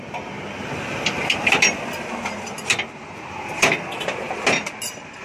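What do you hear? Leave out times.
Irregular sharp metallic clinks and knocks of hand tools against a truck's steel leaf spring and suspension hardware while the spring is being fitted, about seven of them.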